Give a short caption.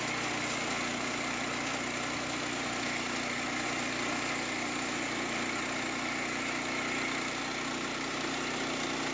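Woodland Mills portable band sawmill running at full speed, its gas engine driving the band blade while the sawhead is pushed through a log.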